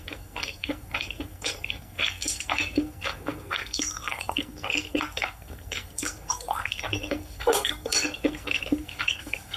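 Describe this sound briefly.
Close-miked wet chewing with many small mouth clicks and smacks, a person eating a mouthful of rice with salted pollock roe.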